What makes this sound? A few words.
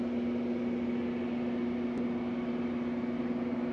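machine hum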